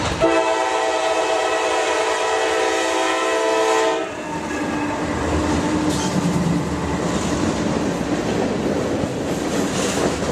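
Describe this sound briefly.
CSX freight train led by GE C40-8 and C40-8W diesel locomotives.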